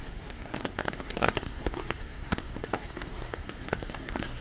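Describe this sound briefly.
Heavy rain falling on a clear plastic umbrella close overhead: a dense, uneven patter of sharp drops, some louder than others, over a steady hiss of rain in the surrounding trees.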